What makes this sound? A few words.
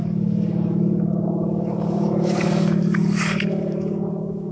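engine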